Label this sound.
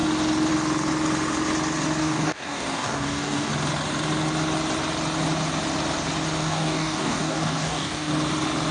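diesel engine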